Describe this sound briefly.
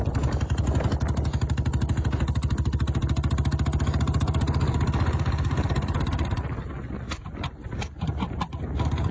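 Royal Enfield Bullet 350's single-cylinder engine and exhaust running while riding.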